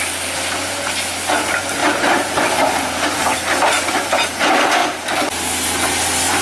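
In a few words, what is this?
excavator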